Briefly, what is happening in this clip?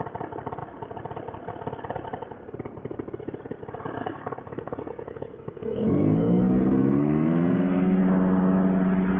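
Fresh Breeze Monster two-stroke paramotor engine running at low throttle.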